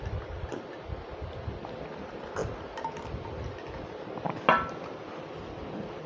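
A glass of water being handled, with a few light clicks, then set down on a desk with a sharp clink and a short ring about four and a half seconds in.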